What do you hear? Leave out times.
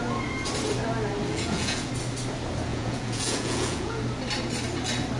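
Commercial kitchen clatter: metal pans and cooking utensils clank and scrape.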